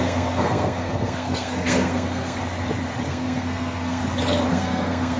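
Heavy diesel machinery running steadily with a low, even hum. A couple of brief metallic clanks come about one and a half seconds in.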